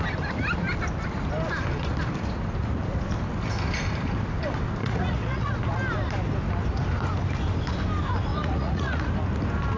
Sanchong District, New Taipei City - play Basketball
Basketball, Rode NT4+Zoom H4n